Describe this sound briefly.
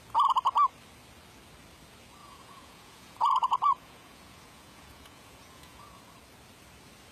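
Zebra dove (merbok) cooing.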